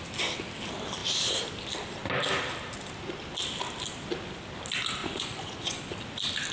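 Close-up mouth sounds of a man chewing a mouthful of rice and spicy milkfish sisig: soft, wet chewing broken by scattered sharp clicks, the loudest about two seconds in.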